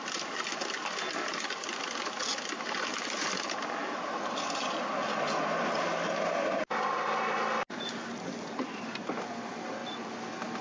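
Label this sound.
vehicle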